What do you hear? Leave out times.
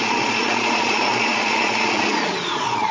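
Electric stand mixer running steadily at high speed, its wire whisk whipping buttercream.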